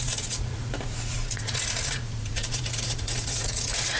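Heat-transfer craft foil being peeled off cardstock: faint crinkling with small scattered crackles.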